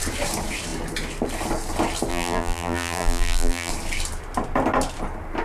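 Wooden spatula stirring and scraping lentils (chana, toor and urad dal) as they dry-roast in an aluminium pot, the grains rattling against the metal in irregular clicks and scrapes, with a few sharper knocks about four and a half seconds in.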